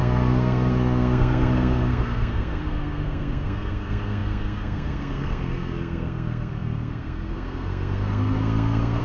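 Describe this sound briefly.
Honda BeAT scooter's single-cylinder engine under way, its note rising and falling with the throttle.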